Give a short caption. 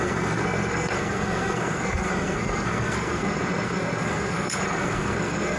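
Metal ladle spreading par-boiled basmati rice in an aluminium pot, with two sharp clinks of the ladle against the pot.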